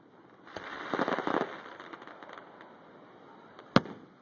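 Aerial fireworks: a dense burst of crackling from crackle stars lasts about a second, then thins out. Near the end a single sharp bang comes from a bursting shell.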